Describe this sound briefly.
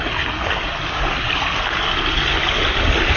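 A small stream flowing.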